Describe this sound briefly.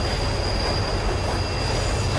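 Metro train running on the rails: a steady, loud rumble and wheel noise.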